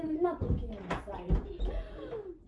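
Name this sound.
woman's wail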